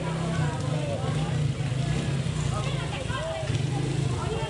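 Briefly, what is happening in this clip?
Many people's voices overlapping at once, none of them clear words, over a steady low hum.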